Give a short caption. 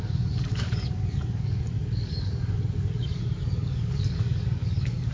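A steady low mechanical hum.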